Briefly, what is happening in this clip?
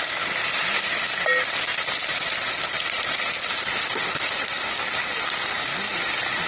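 Chopped onion and garlic sizzling in hot oil in a metal pot.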